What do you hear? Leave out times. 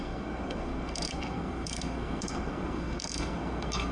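Metal hand tools clicking and clinking as a socket, extension and ratchet are worked on the exhaust pipe fasteners of a ULPower UL350iS engine.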